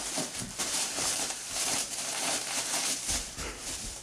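Wrapping paper crinkling and tearing in irregular short bursts as a bearded collie rips open a wrapped present with his mouth.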